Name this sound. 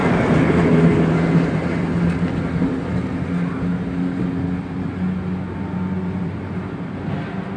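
electric locomotive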